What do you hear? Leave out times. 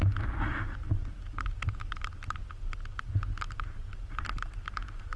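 Wind buffeting a handheld camera's microphone as a steady low rumble, with frequent small clicks and knocks of handling.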